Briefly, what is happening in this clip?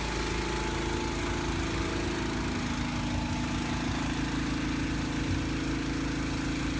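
Gasoline engine of a 13 hp wheeled hot-water pressure washer running steadily.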